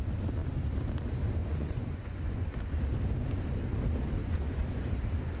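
Strong storm wind buffeting the microphone in a steady low rumble, with storm surf breaking along the shore beneath it.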